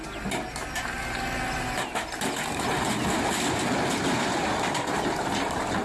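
Tipper dump truck with its bed raised and engine running while a load of large rocks slides out of the back and tumbles onto the ground. It starts with scattered knocks, then becomes a heavy, continuous rumbling clatter of rock from about two seconds in.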